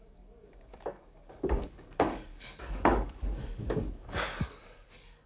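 A handful of irregular dull knocks and thumps with rustling, someone moving about and handling wooden furniture.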